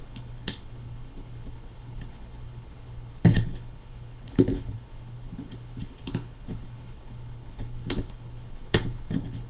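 Scattered light metallic clicks and scrapes as a small flathead screwdriver twists and pries an E-clip off the post on a Daiwa Sealine 400H reel's side plate, about half a dozen separate ticks, over a faint steady low hum.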